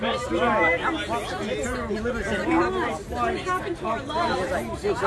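Speech only: people talking over one another.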